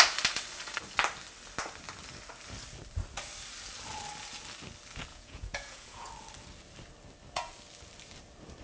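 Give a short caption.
Eggs sizzling in a frying pan.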